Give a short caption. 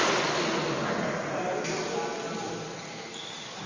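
Doubles badminton play in a large indoor hall: rackets striking the shuttlecock and shoes on the court floor, under spectators' voices.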